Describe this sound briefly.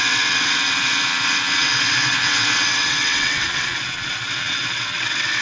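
Lambretta Lui scooter's small two-stroke engine under way.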